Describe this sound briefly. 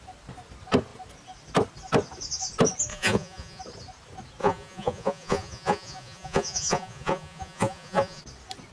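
Repeated sharp chopping and knocking on wooden poles, irregular single strikes and quick clusters.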